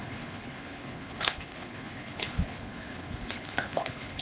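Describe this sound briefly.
Plastic water bottle handled and swung about, giving scattered light clicks, ticks and crinkles of the plastic.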